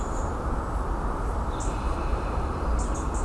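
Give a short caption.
Steady low background rumble and hiss.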